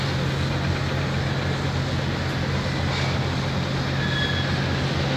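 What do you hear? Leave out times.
A motor engine runs steadily with a low, even hum.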